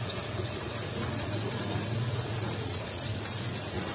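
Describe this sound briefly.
Hilsa fish steaks sizzling as they are shallow-fried in hot oil in a frying pan, more pieces being laid in one after another.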